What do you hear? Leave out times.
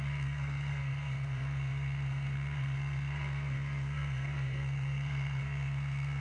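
A junior dragster's single-cylinder engine idling steadily, heard from on board.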